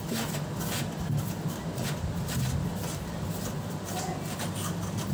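Rubbing and handling noises with a sharp click at the start and a few faint knocks, as a cloth is worked over the opened, dusty Sony subwoofer, over a low steady hum.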